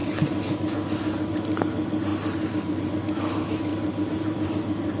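Steady background hum with a faint high-pitched pulsing tone over a low hiss; no distinct event.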